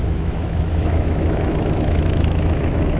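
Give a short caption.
An engine running steadily, a continuous low droning hum.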